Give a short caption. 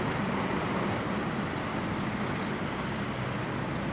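Heavy rigid truck's diesel engine running as the three-axle lorry moves slowly past.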